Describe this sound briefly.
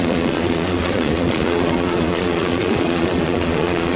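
Freight locomotive's air horn, several tones at once, sounding the grade-crossing signal.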